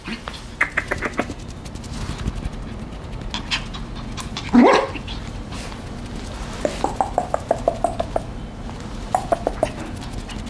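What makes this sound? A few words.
puppy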